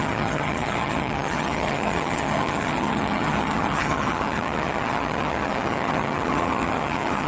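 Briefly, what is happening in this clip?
Steady road traffic noise, an even rushing sound of cars on a road.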